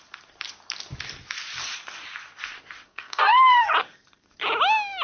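A very young tabby kitten meowing twice: a loud cry that rises and falls in pitch about three and a half seconds in, then a second, softer one about a second later. Before the first cry there are soft scattered clicks and rustling.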